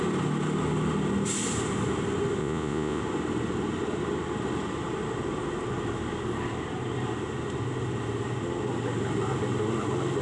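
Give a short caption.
Steady low mechanical rumble, like a motor or engine running nearby.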